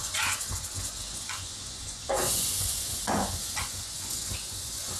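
Gram flour (besan) sizzling as it roasts in hot oil in a kadai while spice paste is scraped into it from a bowl. The sizzling swells louder a little over two seconds in, and a few light clicks of the spoon against the bowl are scattered through it.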